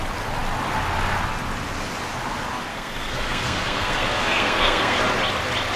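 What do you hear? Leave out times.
Steady wind rushing.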